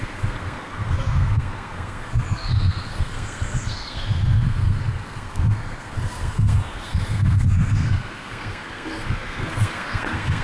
Penn Grove Rd, Hereford, UK - Birds battling traffic
Birds struggling to be heard over traffic.
England, United Kingdom, 28 December 2019, 17:00